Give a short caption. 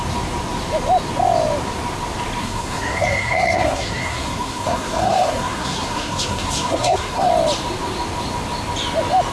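Spotted dove cooing.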